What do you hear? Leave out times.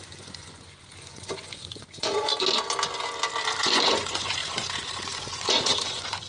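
Crabs being washed by hand in an aluminium pot under a running outdoor tap: water trickling and splashing.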